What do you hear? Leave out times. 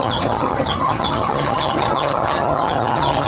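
A large flock of caged laying hens clucking and calling over one another in a dense, steady chatter, with a steady low hum underneath.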